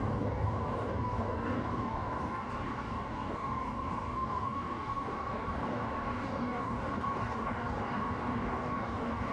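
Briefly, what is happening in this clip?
Tsukuba Express TX-2000 series electric train running on the line, heard from the cab: a steady rumble of the train under way.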